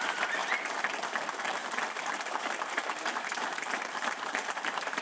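Group of people applauding: many hands clapping steadily and densely, with a faint voice or two.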